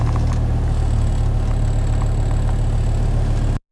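A car engine idling: a steady low hum with no rise or fall, until it cuts off just before the end.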